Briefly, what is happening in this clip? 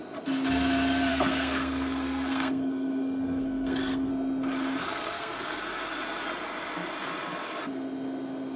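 An IBM Ultrium LTO-5 half-height tape drive loading a freshly inserted cartridge: the mechanism whirs over a steady hum that comes and goes.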